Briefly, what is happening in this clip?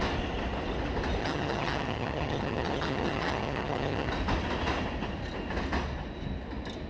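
R143 subway train accelerating away from the station.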